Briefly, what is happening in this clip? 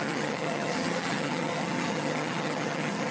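Steady restaurant background noise, a dense even hum.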